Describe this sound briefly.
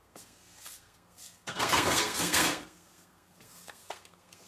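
Kitchen handling sounds.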